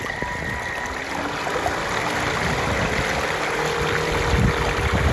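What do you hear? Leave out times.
Radio-controlled model lifeboat running across a pond, its motor giving a thin steady whine.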